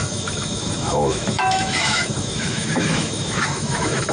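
A steady chorus of forest crickets and insects sets up high-pitched buzzing tones. Over it come a few short clicks and knocks and a brief pitched vocal sound about one and a half seconds in.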